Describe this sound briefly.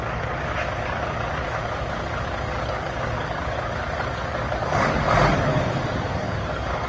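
A Scania 94D 260 lorry's diesel engine idling steadily.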